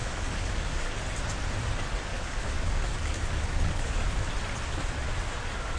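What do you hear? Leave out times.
Steady rain falling on a roof.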